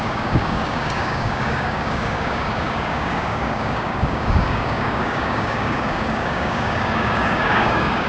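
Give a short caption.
Bombardier CRJ-550 regional jet's twin rear-mounted turbofans passing on landing.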